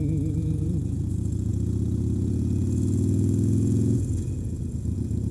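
Harley-Davidson Sportster Forty-Eight's air-cooled V-twin running under way at a steady cruising pace. About four seconds in the throttle is eased off and the engine note drops back and softens, then picks up again near the end.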